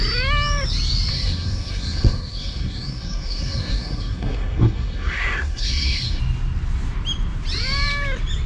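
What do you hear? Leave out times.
Stray domestic cat meowing again and again, about seven short rising-and-falling meows spread through.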